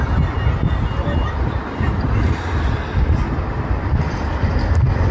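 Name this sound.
wind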